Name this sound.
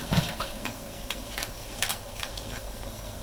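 cat paws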